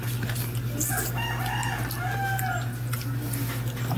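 A rooster crowing once: a single drawn-out, arching call of about two seconds, starting about a second in, over a steady low hum.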